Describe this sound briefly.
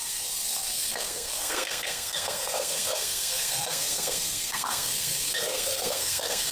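Food frying in a hot wok with a steady sizzle, stirred and tossed with a metal spatula that scrapes and clanks against the pan many times.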